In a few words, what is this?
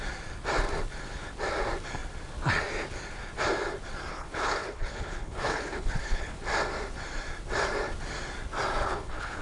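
breathing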